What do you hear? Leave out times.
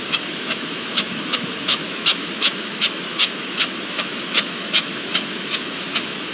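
An animal calling.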